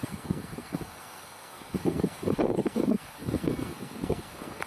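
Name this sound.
golf drive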